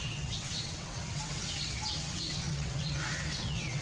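Small birds chirping: short, high notes that fall in pitch, repeated several times, over a steady low rumble.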